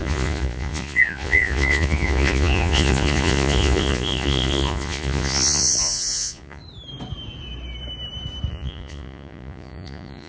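A flock of domestic pigeons taking off from a loft, many wings flapping and clattering at once, with a string of short rising chirps over it. The flapping is loud for about six seconds, then drops away as the birds get clear.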